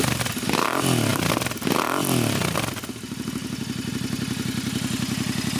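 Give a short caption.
Royal Enfield Interceptor 650's parallel-twin engine through an S&S muffler.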